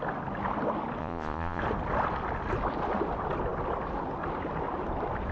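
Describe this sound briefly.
Water rushing and splashing along a surfski's hull as it is paddled through choppy sea, with wind on the microphone.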